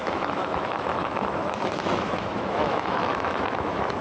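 Aerial fireworks bursting: a quick, irregular run of pops and crackles over a steady haze of noise.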